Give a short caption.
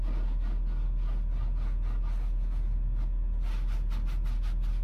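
Heavy-equipment engine running steadily at constant speed.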